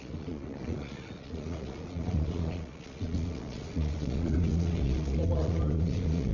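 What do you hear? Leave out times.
Heavy rain with rolls of thunder.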